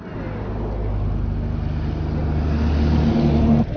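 Small motorcycle engine running close by at a steady pitch, growing a little louder, then cutting off suddenly near the end.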